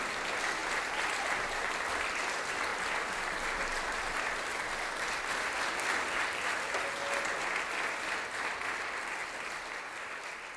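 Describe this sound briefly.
Concert audience applauding.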